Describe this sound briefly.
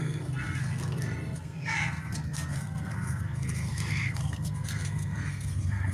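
Dry, hardened white cement being broken and crumbled by hand, with faint gritty crunches and crackles. Birds call repeatedly in the background over a steady low hum.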